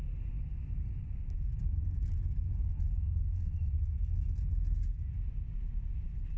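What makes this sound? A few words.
bus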